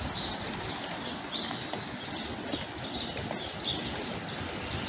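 Steady hiss of light rain outdoors, with small birds chirping over and over and a few sharp ticks.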